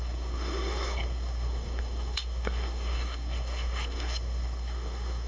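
A multimeter probe tip tapping and scratching on a paper schematic: one sharp tap about two and a half seconds in, a softer one just after, then light scratching, over a steady low hum.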